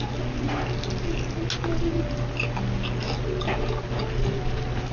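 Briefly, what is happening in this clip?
Close-miked chewing and biting of crispy fried chicken: scattered crunches and wet mouth clicks.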